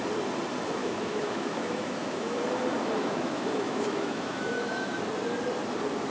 Soundscapes > Urban
Splott - Ambience Plane Cars Birds - Railway Street
fieldrecording, splott, wales